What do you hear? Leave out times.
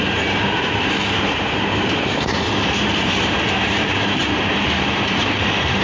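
Freight train tank cars rolling past close by: a steady rumble of steel wheels on rail, with a few short sharp clicks scattered through it.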